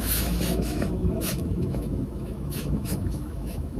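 A pen writing on paper: faint, short scratching strokes in an uneven run.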